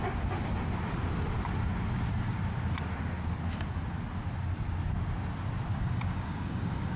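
A cricket chirping steadily, a thin high chirp repeating about three times a second, over a low steady rumble with a few faint clicks.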